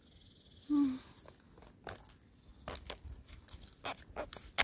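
Close rustling and irregular crackling clicks of hands and the phone brushing through ivy and dry bark on a tree trunk, with a brief voice sound about a second in and the sharpest click near the end.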